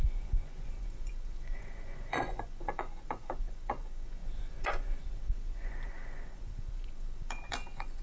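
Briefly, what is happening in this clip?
Franz porcelain tea set pieces clinking together as the cup is set on its saucer and the spoon placed in it.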